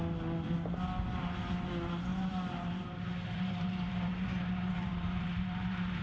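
New Holland T7 200 tractor engine working under load as it drives a JF 900 trailed forage harvester chopping grass and blowing it into a trailer, with a second tractor running alongside. A loud, steady machine drone.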